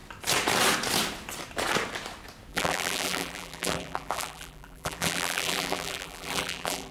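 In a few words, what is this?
paper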